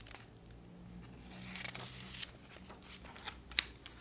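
A picture book's page being turned by hand: a soft paper rustle with a few light ticks and one sharp click near the end.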